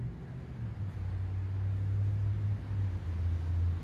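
A motor vehicle engine running close by, a low steady hum that shifts pitch a couple of times, over outdoor street noise.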